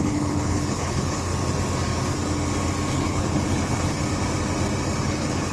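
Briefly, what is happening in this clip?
Diesel engine and machinery of a Foremost Barber DR-12 dual rotary drill rig running steadily under load while it hoists a length of casing.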